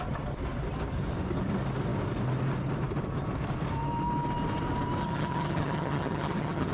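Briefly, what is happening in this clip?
Wooden roller coaster train running on its wooden track.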